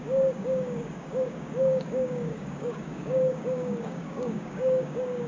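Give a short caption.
A dove cooing.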